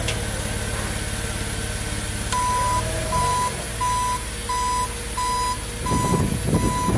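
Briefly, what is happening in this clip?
Hyster 80 forklift engine running steadily.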